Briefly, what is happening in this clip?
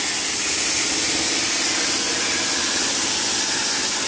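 CNC plasma torch cutting steel sheet: a steady, loud hiss of the plasma arc and its air jet over a low hum.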